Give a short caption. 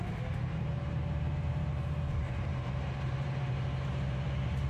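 Scania K310IB coach under way, heard from inside the passenger cabin: a steady diesel engine drone.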